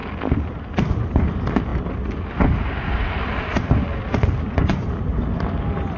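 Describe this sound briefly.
Fireworks display: an irregular run of sharp bangs from bursting shells.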